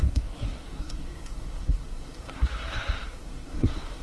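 Camera handling noise as the camera is moved and set in a new spot: low bumps and a few light clicks, with a short soft hiss about halfway through.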